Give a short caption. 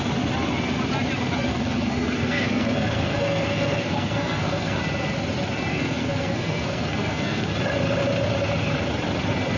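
Engines of army troop trucks running steadily.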